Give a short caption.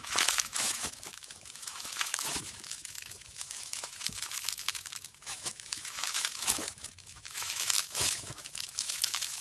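Floam, slime packed with tiny foam beads, squeezed and kneaded by hand, crackling and popping densely.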